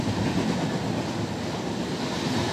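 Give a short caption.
Indian Railways express train passing through a station at speed: the locomotive horn sounds a short blast.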